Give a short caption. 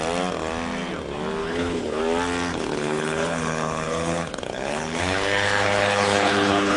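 Gas engine of an 89-inch Slick 3D aerobatic radio-control plane, a DA-60, its pitch swinging up and down quickly as the throttle is worked through hovering and aerobatic manoeuvres.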